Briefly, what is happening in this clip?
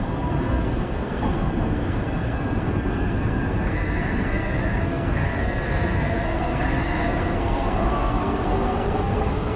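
Taipei Metro train running: a steady rumble of wheels and running gear heard inside the car.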